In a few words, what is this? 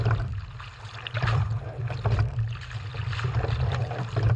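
rushing noise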